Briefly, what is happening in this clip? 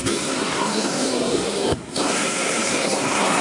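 Vacuum cleaner running with its crevice tool sucking dust out of a vacuum's filters: a steady motor whine over the rush of air.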